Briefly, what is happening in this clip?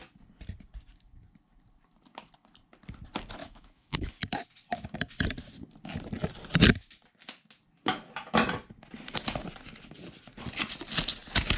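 Cardboard parcel being opened by hand with scissors: packing tape cut and torn, card flaps crinkling and rubbing, amid irregular knocks and scrapes.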